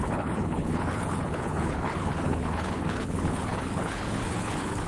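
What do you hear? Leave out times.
Sport motorcycle under way at road speed, its engine running steadily beneath a constant rush of wind on the microphone.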